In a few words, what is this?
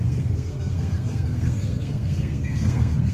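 bird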